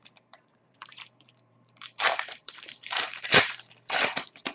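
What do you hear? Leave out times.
Hockey card pack wrapper crinkling and tearing as it is opened by hand.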